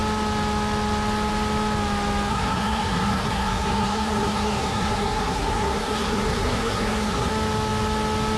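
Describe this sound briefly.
Electric motor and pusher propeller of a TBS Caipirinha flying wing whining steadily over a constant rush of wind, heard from the camera on board.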